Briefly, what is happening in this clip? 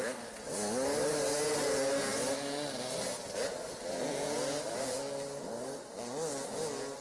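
Several motoball motorcycles revving at once, their engine notes repeatedly rising and falling and overlapping as the riders accelerate and brake around the ball.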